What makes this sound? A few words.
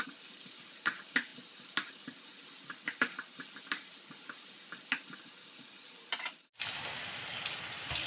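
frying food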